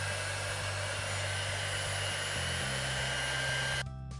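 Electric heat gun blowing, a steady rushing air noise with a fan whine, switched off about four seconds in. It is warming the vinyl graphic's edge so it lays down without wrinkles.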